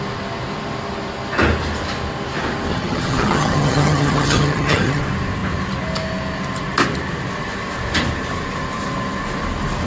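Elevator car doors sliding, with a clunk about one and a half seconds in, over a steady low machine hum. A short beep as a car button is pressed is followed by a sharp click, and there are more door clicks near the end as the doors move again.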